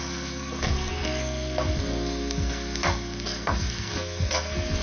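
Two big onions frying in hot oil with garlic and ginger paste, sizzling steadily while being stirred, the utensil knocking and scraping against the pan about half a dozen times.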